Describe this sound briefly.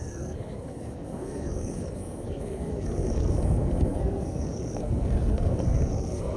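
Dusk bush ambience at a waterhole, from night insects and frogs.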